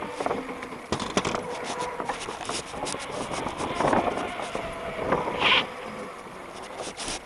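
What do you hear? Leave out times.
Mountain bike ridden fast over paving, with tyre noise and a constant rattling and clattering of the bike and its handlebar map board.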